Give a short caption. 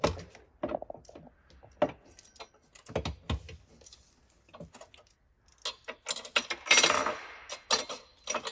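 Metal clanks, knocks and rattles as the steel frame of a Mayakoba pedicure spa chair top is shifted and handled to line up its screw holes with the bar risers.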